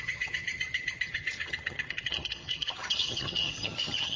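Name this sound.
animal chirping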